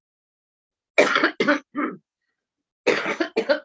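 A woman coughing: a run of three short coughs about a second in, then a quicker run of coughs near the end.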